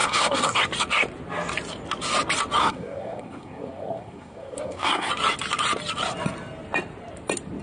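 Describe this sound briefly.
Raw chicken being cut on a bonti, a fixed curved blade: bursts of rough scraping and slicing as pieces are pushed against the edge.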